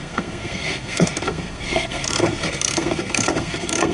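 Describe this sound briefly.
A socket wrench clicks in short irregular runs as the 8mm nut on a truck battery's negative terminal clamp is loosened. Scattered metallic clicks and taps come from the tool and the terminal.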